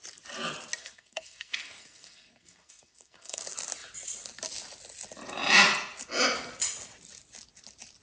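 Fresh grass stalks rustling, crunching and tearing as a cockatoo and a fennec fox bite and pull at them. The sound comes in irregular bursts, loudest a little past the middle.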